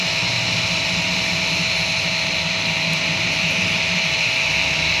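Kingroon 3D printer running a print: a steady whir from its cooling fans over the hum of the stepper motors driving the print head and bed.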